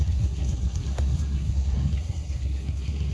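Wind buffeting the microphone: a steady low rumble that flickers in level, with a few faint ticks over it.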